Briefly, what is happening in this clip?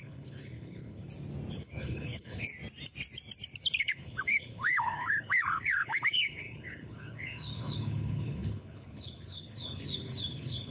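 White-rumped shama singing: a varied run of loud whistles and slurred notes, broken by quick repeated notes and harsh rattling chatter calls.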